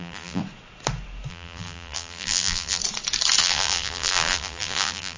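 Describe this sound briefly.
Upper Deck hockey card pack's plastic wrapper being torn open and crinkled by hand.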